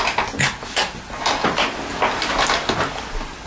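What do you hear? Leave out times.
Plastic clicks and clatter from a Play-Doh popcorn maker toy as its yellow top handle is worked by hand.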